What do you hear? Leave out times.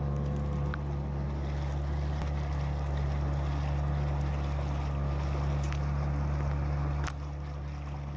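Johnson outboard motor running under way, pushing a Zodiac inflatable, on a freshly cleaned carburetor.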